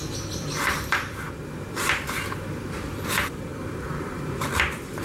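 Kitchen knife slicing through firm raw green mango and striking the cutting board: about six sharp, irregular taps, one with each cut.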